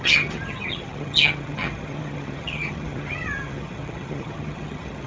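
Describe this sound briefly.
A cat meowing.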